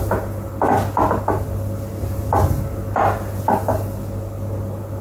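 Hands kneading crumbly rice dough in a glass bowl, the fingers knocking and tapping against the glass now and then, about half a dozen times, over a low steady hum.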